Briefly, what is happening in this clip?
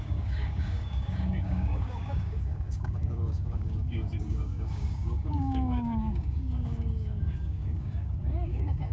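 Low, steady rumble of a passenger train moving off, heard from inside the carriage, with faint voices in the background.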